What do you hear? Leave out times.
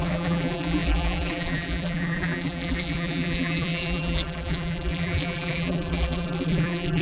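Tractor diesel engine running as the tractor pulls away along the road, mixed with road traffic.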